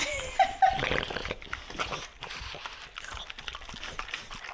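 Dogs eating a soft frosted cake: wet chewing, licking and lip-smacking clicks throughout, with a short whine about half a second in.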